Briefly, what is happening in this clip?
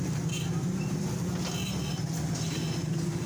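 Busy street traffic noise: a steady low engine hum from nearby vehicles, with scattered faint background sounds.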